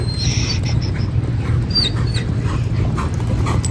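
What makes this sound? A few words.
animal call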